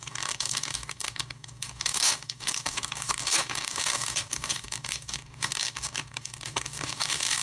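Clear plastic packaging sleeve crinkling and crackling in the hands as a wooden spoon-and-chopsticks set is slid out of it, in irregular bursts, with two louder crackles about two and three and a half seconds in.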